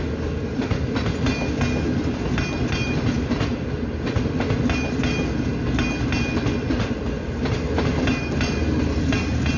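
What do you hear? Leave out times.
CNR passenger coaches rolling past at close range: a steady rumble with a quick, continuous clatter of wheels over the rail joints.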